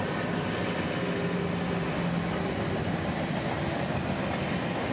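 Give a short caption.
CSX diesel freight locomotives sounding their horn for a grade crossing.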